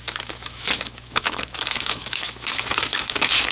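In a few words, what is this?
plastic wrap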